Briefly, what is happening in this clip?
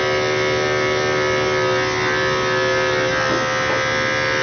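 Electric dog grooming clipper with a 10 blade running steadily during a sanitary trim, a constant electric hum.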